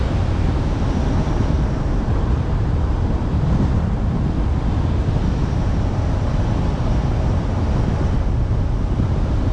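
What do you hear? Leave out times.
Car driving along a road: steady rushing wind and road noise, with low wind rumble on the microphone.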